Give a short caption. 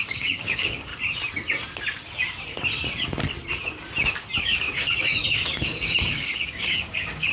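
A large flock of 12-day-old broiler chicks peeping without a break, countless short high cheeps overlapping into one steady chorus.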